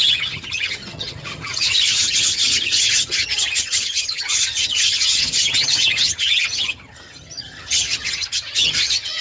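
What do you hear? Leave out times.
A flock of budgerigars chirping and chattering without pause, with many overlapping high calls.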